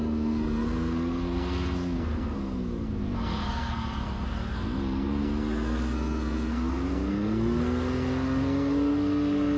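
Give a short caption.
Turbocharged side-by-side UTV engine heard from onboard while driving: it holds steady revs, eases off with a slowly falling pitch, holds again.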